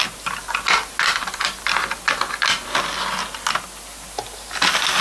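Sharp plastic clicks and taps as OO gauge model coaches are set on the track and coupled up by hand. Near the end a steady whirring hiss starts as the Hornby 0-4-0 loco's motor and wheels get the train moving, with a little wheel spin at the start.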